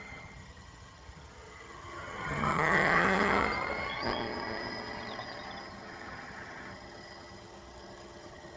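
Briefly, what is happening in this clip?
Radio-controlled model plane flying overhead, its motor and propeller droning.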